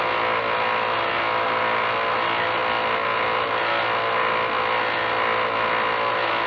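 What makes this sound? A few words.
laser printer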